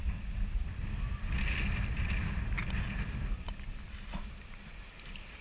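Shallow seawater sloshing and lapping against a waterproof camera held at the surface, a heavy low rumble with a swell of splashing hiss about one and a half seconds in and a few small clicks and knocks.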